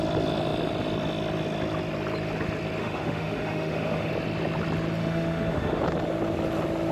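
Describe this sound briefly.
Small outboard motor running steadily at cruising speed, with water rushing along the hull of the open boat.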